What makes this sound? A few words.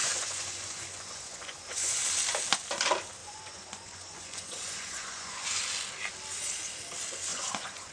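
cooking pan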